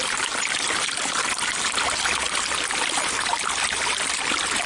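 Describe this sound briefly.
Pond water trickling and pouring steadily, an unbroken splashing flow.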